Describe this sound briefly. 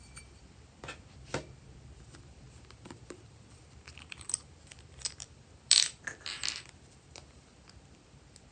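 Small plastic containers and squeeze bottles of glitter glue being handled over glass trays: scattered light clicks and taps.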